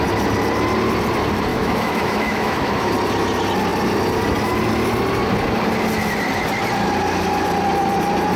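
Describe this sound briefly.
Go-kart engine heard on board, loud and continuous.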